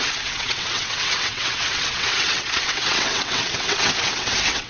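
Plastic packaging and bubble wrap crinkling and crackling continuously as they are handled and pulled open by hand.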